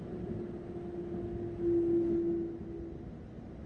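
Keikyu 600 series electric commuter train running, heard inside the passenger car: a steady rumble with a steady whine that swells about two seconds in and fades a second later.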